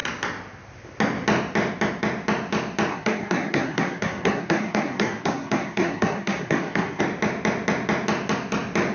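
Rapid light hammer taps on a tap-down punch held against a car roof panel during paintless dent repair, knocking the metal down. A short run of taps, a brief pause about half a second in, then steady tapping at about five taps a second.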